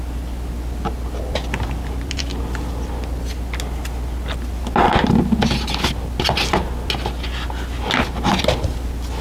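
Small metal tubes of watercolour paint being handled and taken from their plastic set box: scattered light clicks and rattles, with louder clusters of handling noise about five seconds and seven and a half seconds in.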